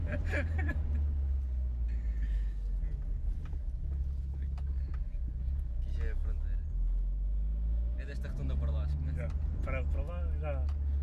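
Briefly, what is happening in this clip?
Mitsubishi Lancer Evolution VIII's turbocharged four-cylinder engine and road noise droning steadily inside the cabin while driving.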